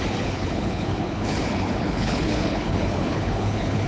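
Steady low mechanical hum and rumble, like background machinery running, with a couple of faint brief swishes.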